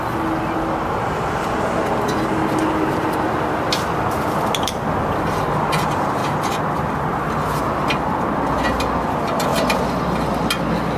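Hand tools clicking and clinking irregularly against a steering knuckle while the small bolt holding the ABS line keeper is worked loose, over a steady background hiss. The sharp clicks come about halfway in and continue, unevenly spaced.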